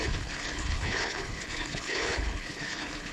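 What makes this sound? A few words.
breathing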